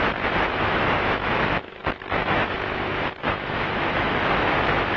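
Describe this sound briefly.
Steady static hiss from the audio channel of an analog FPV video receiver's recording, with several brief dips and dropouts.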